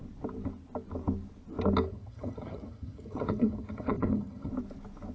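Footsteps scuffing and crunching on a gritty concrete floor, with gear knocking, at an uneven walking pace. Two knocks, about one and a half and about three and a half seconds in, stand out, over a faint steady hum.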